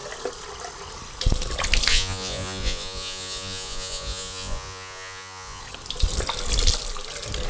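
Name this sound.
water tap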